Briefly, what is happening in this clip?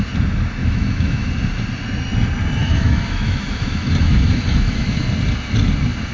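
Yamaha motorcycle's engine running at freeway speed under heavy wind rumble on the microphone.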